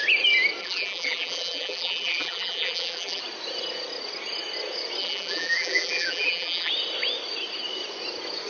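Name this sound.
sparrow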